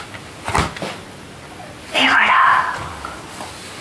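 A woman's single breathy, half-whispered word about two seconds in, with a faint click just before it; otherwise a quiet small room.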